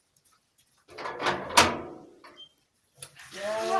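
A door being opened: a rush of scraping noise with a sharp knock near the middle. Near the end, a drawn-out voice begins.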